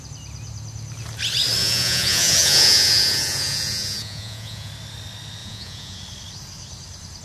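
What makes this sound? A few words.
quadcopter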